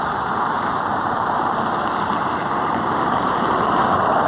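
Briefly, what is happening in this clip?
Steady street traffic and vehicle engine noise.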